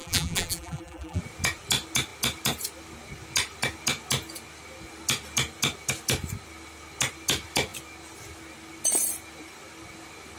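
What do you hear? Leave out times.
A hammer striking in quick runs of several blows, with short pauses between the runs, over a faint steady hum.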